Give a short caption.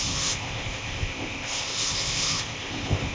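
Electric hair clipper working through short hair in repeated strokes.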